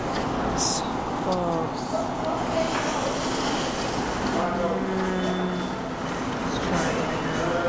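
Loud, steady background hubbub with people's voices, and a short sharp click about half a second in.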